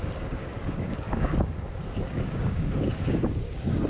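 Wind blowing across the microphone of a camera carried on a moving bicycle, a loud, uneven low rumble.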